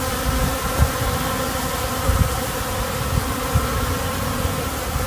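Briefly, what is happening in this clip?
Many honeybees buzzing as they fly around and forage in a cactus flower: a faint, steady hum with several overtones, broken by soft low thumps on the microphone.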